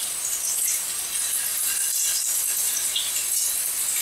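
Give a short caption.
Eggplant slices frying in hot oil in a frying pan.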